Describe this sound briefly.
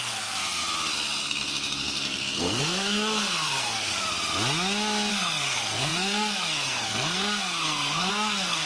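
Stihl MS 251 C two-stroke chainsaw limbing small branches.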